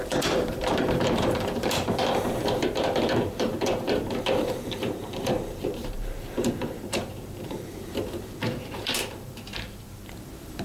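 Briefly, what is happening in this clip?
Screwdriver undoing the screws at the back of a washing machine's top panel.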